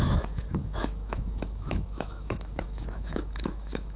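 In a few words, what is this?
footsteps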